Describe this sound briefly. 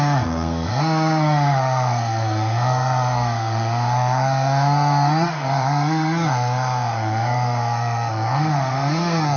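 Chainsaw cutting into the base of a maple trunk, the engine pitch rising and sagging as the chain bites and clears.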